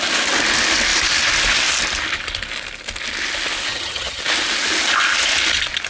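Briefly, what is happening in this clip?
Wet sponges thick with shampoo suds squeezed by hand again and again.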